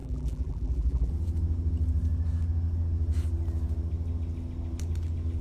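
A steady low hum, with a couple of faint clicks over it.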